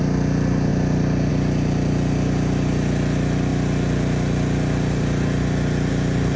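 Engine of a Troy-Bilt Vortex 2890 three-stage snowblower running steadily at an even speed.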